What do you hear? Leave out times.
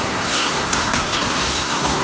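CNC welded wire mesh panel machine running: a steady mechanical clatter with many sharp clicks as the welding head fires and sparks fly.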